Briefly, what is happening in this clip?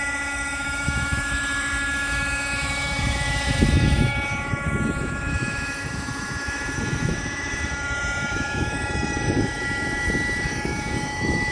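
Radio-controlled model helicopter hovering: a steady high whine from its rotor drive made of several even tones, holding nearly the same pitch with only small shifts.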